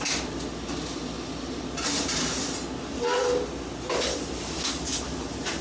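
A few separate clicks and clunks from a countertop toaster oven being shut and its controls set, and kitchen handling, spread over several seconds; one clunk about three seconds in has a brief ringing tone.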